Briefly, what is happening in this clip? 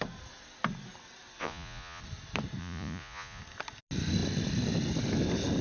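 Small quadcopter drone's motors and propellers whining faintly and steadily.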